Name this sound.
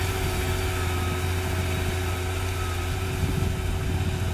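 tractor engine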